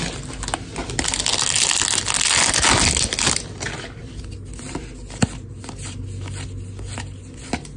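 Plastic wrapper of a Topps baseball card pack torn open and crinkled, loud for about two seconds starting a second in. Afterwards come quiet flicks and slides of the cards being thumbed through.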